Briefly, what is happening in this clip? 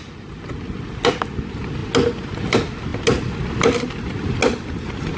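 Machete blade chopping into a green bamboo pole.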